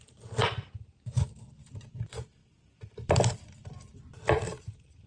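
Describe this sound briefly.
Large kitchen knife cutting through raw broccoli stems and florets on a cutting board.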